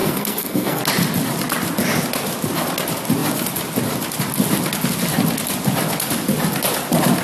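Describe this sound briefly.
Hoofbeats of a horse trotting on the sand footing of an indoor arena, a steady run of dull thuds.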